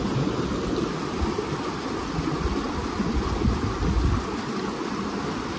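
Small stream's water flowing with a steady rushing sound.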